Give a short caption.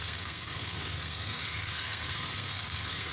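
Slices of surmai (kingfish) coated in spice marinade sizzling steadily in shallow oil on a hot tawa over a medium gas flame, while they are turned over with a knife.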